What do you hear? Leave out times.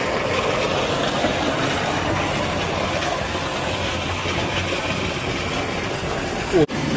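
Solar tubewell pump set running with a steady mechanical hum.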